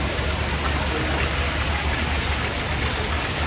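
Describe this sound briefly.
Steady rushing hiss of falling water, with a steady low rumble underneath.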